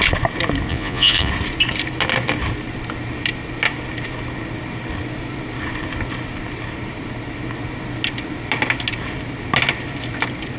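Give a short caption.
Scattered sharp metallic clicks and clinks of a revolver being handled, over a low steady hum.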